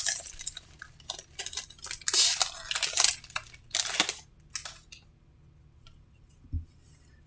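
Foil trading-card pack wrapper being torn open and crinkled by hand, a busy crackling rustle for about five seconds. It then goes quiet but for a few soft taps and one light knock as the cards are handled.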